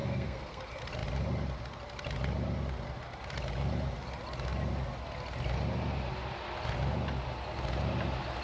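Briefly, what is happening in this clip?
Off-road vehicle engines running through deep snow.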